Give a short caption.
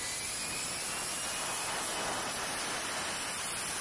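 F-35B Lightning II jet engine running loud on a carrier flight deck: a steady roar with a faint high whine that glides up and down in pitch.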